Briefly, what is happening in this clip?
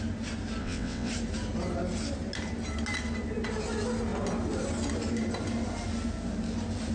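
Metal teppanyaki spatulas clicking and scraping on a steel griddle.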